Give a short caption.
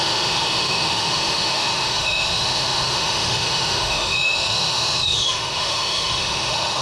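Electric drill boring a hole through a rusty steel bar, the motor whining steadily. Its pitch sags and recovers a couple of times as the bit bites.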